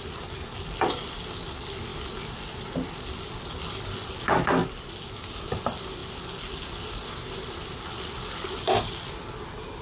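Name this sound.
frying pan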